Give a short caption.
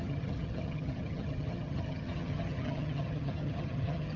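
Tractor engine running steadily, driving a groundnut (peanut) thresher as it separates the pods from the vines. The sound is a loud, even machine drone that pulses quickly and evenly and never changes.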